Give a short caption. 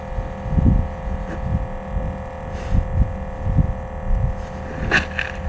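Irregular low thumps and knocks from boots and handling on the ice close to the microphone, over a steady hum.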